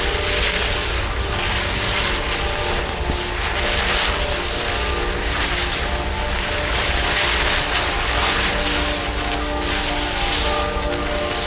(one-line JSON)
{"title": "path of seasons, vineyard, piramida - walk through overgrown footpath with unfolded scroll book", "date": "2014-06-01 18:46:00", "description": "long strips of paper over high grass ... and, unfortunately, broken snail", "latitude": "46.57", "longitude": "15.65", "altitude": "330", "timezone": "Europe/Ljubljana"}